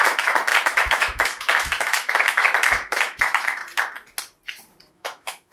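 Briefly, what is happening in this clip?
Audience applauding.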